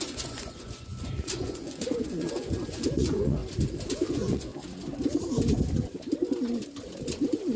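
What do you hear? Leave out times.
Several fancy pigeons cooing continuously, many overlapping low coos from different birds.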